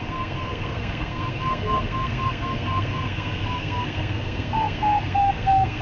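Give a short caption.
A glider's audio variometer beeping quickly, its pitch slowly rising and falling as the lift changes.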